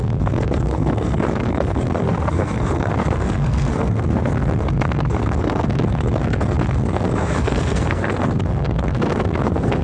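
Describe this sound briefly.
A moving road vehicle running steadily, its drive and road noise rushing and low, with wind buffeting the microphone throughout.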